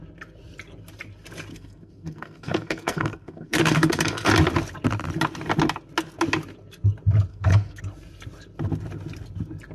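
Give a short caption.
Intermittent rustling and clicking of a clear plastic food tub and a bunch of grapes being handled as grapes are plucked off their stems one by one.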